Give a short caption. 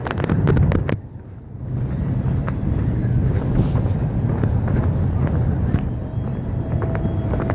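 Outdoor parking-lot ambience from a handheld phone on the move: a steady low traffic and wind rumble.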